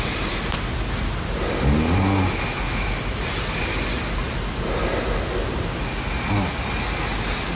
Sleeping with mild snoring
Gentle sleeping sounds, breathing and a mild snore.
bedroom, sleep, sleeping, snore, snoring